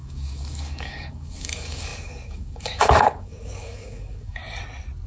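Hair and a fabric scrunchie being handled and pulled up into a hairdo, giving faint scattered rustling and brushing, with one brief loud sound about two and a half seconds in.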